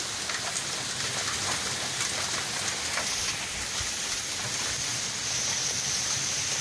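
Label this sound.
rain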